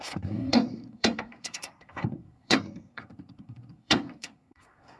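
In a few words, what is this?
ratchet wrench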